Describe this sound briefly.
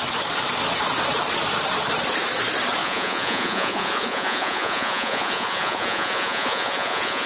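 Pork sausages frying in a wok of hot fat: a steady sizzle with bubbling and spattering.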